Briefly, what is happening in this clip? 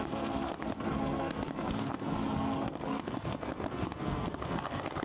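Fireworks display firing continuously: a dense, rapid run of bangs and crackling from aerial shells and comets, with no pause.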